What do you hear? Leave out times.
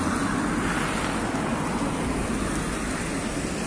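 Wind noise on the microphone over road traffic.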